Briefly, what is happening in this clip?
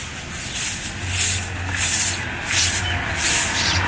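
Grass broom sweeping a concrete floor.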